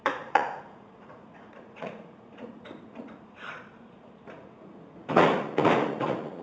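Steel hand tools clinking against a stainless steel pump: two sharp clicks near the start, a few faint ticks, then a louder cluster of knocks and rattles about two thirds of the way through as a socket and bar are fitted onto the pump's shaft end.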